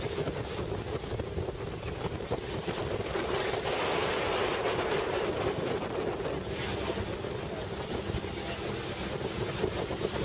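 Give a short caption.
A small boat's motor running steadily as the boat moves through the water, with wind buffeting the microphone.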